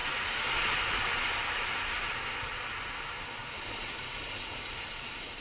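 Long hiss of gas escaping from a gas-inflated cake punctured with a fork: the cake deflating. It starts suddenly, fades slightly and stops just before the end.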